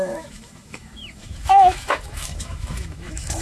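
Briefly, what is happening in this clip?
Goat bleating.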